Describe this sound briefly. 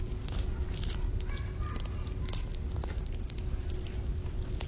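Wood fire crackling, with many irregular sharp pops over a low steady rumble.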